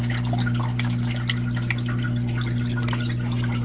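Aquarium cichlids nibbling flake food at the water surface: scattered small clicks and pops over a steady low hum.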